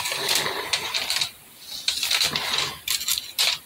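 Small artificial craft carrots and decorations being handled, with light rustling and clicking in three short bursts.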